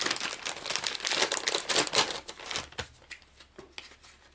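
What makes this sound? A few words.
plastic packaging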